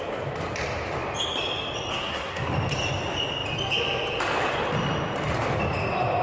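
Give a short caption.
Badminton play in a large sports hall.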